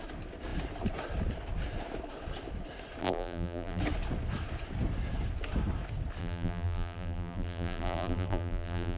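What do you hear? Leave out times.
A mountain bike ridden over a forest trail: steady tyre noise, with the bike clicking and rattling over bumps.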